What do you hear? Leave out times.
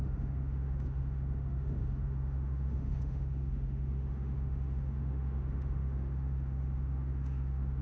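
Steady low drone of a van's engine and road noise heard from inside the cabin at highway speed.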